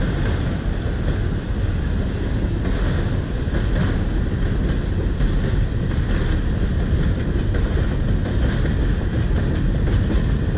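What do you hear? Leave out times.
A freight train's cars rolling past: autoracks, covered hoppers and boxcars with a steady rumble, their steel wheels clicking over the rail joints.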